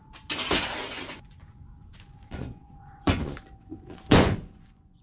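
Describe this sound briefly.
Scattered knocks, clanks and thuds as a dirt bike is pushed up a metal loading ramp into a van and the gear and rear doors are handled.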